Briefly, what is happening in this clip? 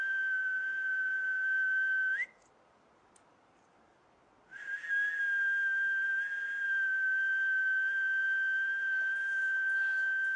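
Whistling.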